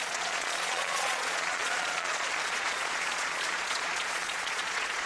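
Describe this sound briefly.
Large audience applauding steadily.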